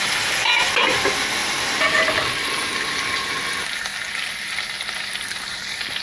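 Bass fillets sizzling steadily in a frying pan over low heat. There are two short, sharp clatters about half a second in.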